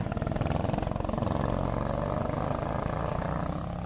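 Go-kart engines running loudly close by as the karts pull away, the engine note rising and falling, growing a little fainter near the end.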